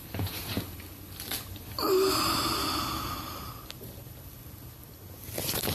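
A single metallic ring about one and a half seconds in, a few steady tones fading away over about two seconds. Near the end come knocks and rustling from the camera being handled and picked up.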